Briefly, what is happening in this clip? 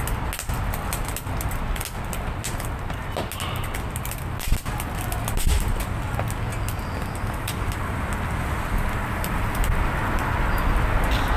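Wood fire crackling in a small secondary-combustion wood stove, with frequent sharp irregular pops over a steady rush of flame.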